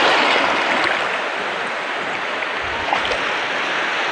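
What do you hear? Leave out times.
Shallow seawater washing and lapping in a steady hiss of small waves, with light splashing.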